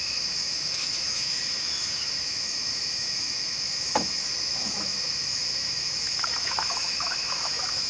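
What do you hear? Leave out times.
Steady chorus of crickets and other insects.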